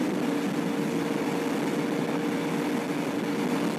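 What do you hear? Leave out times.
Vehicle cruising at a steady highway speed, heard from inside the cabin: a constant engine hum over road and tyre noise.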